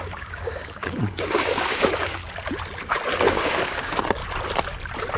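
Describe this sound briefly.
Water splashing and sloshing irregularly in the rocky shallows as a hooked Australian salmon is brought in to the water's edge.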